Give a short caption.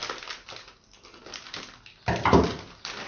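Plastic courier mailer bag crinkling and rustling in irregular bursts as it is handled and opened.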